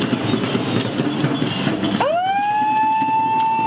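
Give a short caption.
A dense noisy din.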